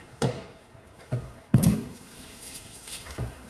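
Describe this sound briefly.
Dishes being washed by hand at a stainless steel kitchen sink: tap water running and splashing, with irregular clanks of metal bowls and pots against the sink.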